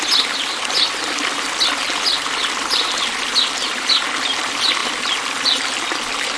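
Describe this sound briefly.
Steady flowing stream water.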